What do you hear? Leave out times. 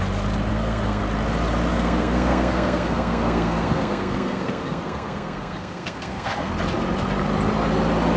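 JCB backhoe loader's diesel engine working under load, its revs rising and falling again and again as it drives through mud and carries soil in the front bucket, with brief drops in between.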